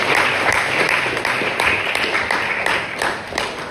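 Audience applauding, with sharp single claps standing out at an even beat of nearly three a second. The applause dies away toward the end.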